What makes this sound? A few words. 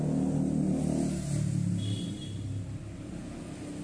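vehicle engine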